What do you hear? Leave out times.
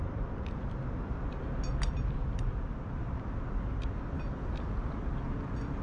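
Steady low rumble of road traffic.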